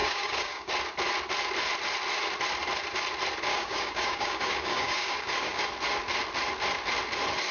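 Countertop blender running, puréeing chunks of boiled radish with coconut milk and eggs: a loud, gritty grinding as the chunks are chopped against the jar, settling into a steady run as the mix turns smooth.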